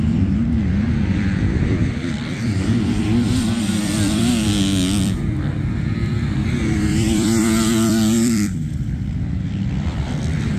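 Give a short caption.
Motocross bike engines revving and running on a dirt track, their pitch rising and falling over and over as the riders open and close the throttle.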